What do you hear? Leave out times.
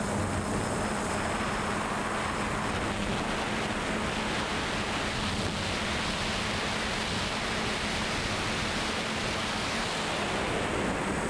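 DJI Phantom quadcopter's motors and propellers running in flight, heard from its own onboard camera: a steady hum with rushing air noise that swells and eases as the drone manoeuvres.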